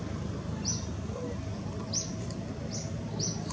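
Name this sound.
animal call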